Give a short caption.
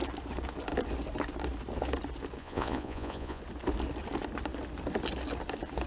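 Gravel and loose stones crunching on a rough track as the party moves along it, an irregular run of small crackles and clicks, with a low steady rumble underneath.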